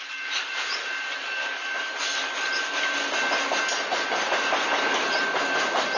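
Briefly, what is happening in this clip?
Long, slow freight train of empty-sided autorack cars rolling past close by: steel wheels clicking over the rail joints in a steady clatter, with a steady high-pitched whine over the rumble.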